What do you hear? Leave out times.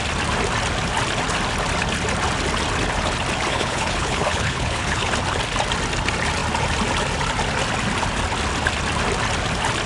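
Rainwater runoff running steadily, a continuous even rushing with no breaks, as storm water flows into the flooded ground and pond.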